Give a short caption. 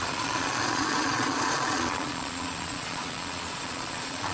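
Bench drill press running steadily while a twist drill cuts into a metal block held in a machine vise.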